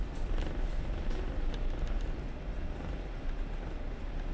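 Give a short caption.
Steady low rumble and hiss of a large container ship's machinery while docking.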